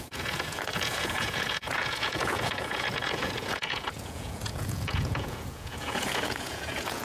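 Bundle of long black walnut whips rustling, crackling and scraping as it is carried and handled, with many small clicks of wood against wood. The sound breaks off abruptly for a moment a few times.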